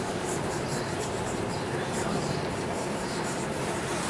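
Chalk writing on a blackboard: faint, irregular scratches and taps of the chalk as letters are written.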